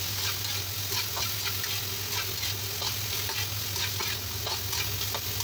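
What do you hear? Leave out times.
Cut long beans stir-frying in hot oil in a wok: steady sizzling, with a metal spatula scraping and clicking against the pan over and over as it tosses them.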